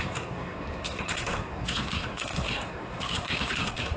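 Typing on a computer keyboard: several quick bursts of keystrokes with short pauses between them.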